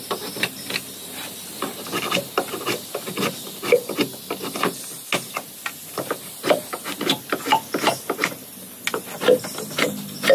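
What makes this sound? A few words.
wood tapping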